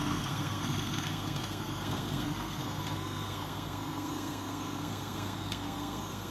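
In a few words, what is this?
food processor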